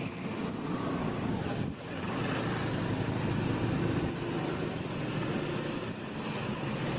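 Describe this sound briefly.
Steady engine drone mixed with wind and rushing-water noise, with no clear start or stop.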